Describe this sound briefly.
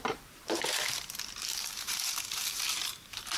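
Stainless-steel kitchen knives clinking against each other and the plastic knife block as they are handled, with plastic wrap crinkling. Two light clicks come first.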